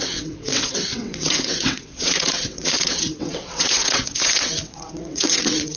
Sound effects > Objects / House appliances
OBJMed-Samsung Galaxy Smartphone, CU Blood Pressure Cuff, Air Pumps, Release, Velcro Rip At End Nicholas Judy TDC
A blood pressure cuff air pumping and releases, then velcro rip at end. Recorded at Cold Harbor Family Medicine.
velcro, end, Phone-recording